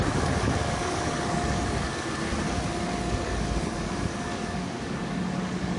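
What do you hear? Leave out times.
Air conditioner condenser fans and exhaust fans running together with a steady whirring rush and a faint, steady high whine.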